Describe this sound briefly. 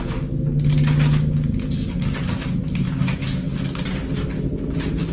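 Pages of an old, brittle paper book being turned, rustling and crackling again and again, over a low steady drone.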